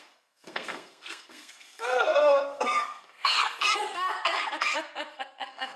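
Cardboard and plastic packaging rustling and clattering as a boxed toy is pulled from a big gift box, then, about two seconds in, loud excited squeals, gasps and laughter with sharply swooping pitch.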